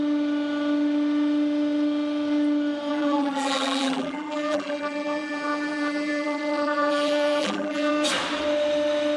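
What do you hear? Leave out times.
Hydraulic press running with a steady loud pump drone while its ram crushes a square steel tube.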